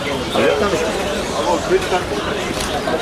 Epitomizing the citys density are these birds, squeezed into cages. There are chicken, chicks, geese, pidgeons, parakeets and partridges, not for ornithological pleasure alone...